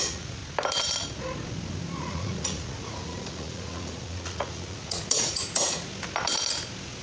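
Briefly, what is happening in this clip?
Metal clinks and rattles of a hand tool working the centre bolt of a front-loading washing machine's drum pulley, in two short bursts.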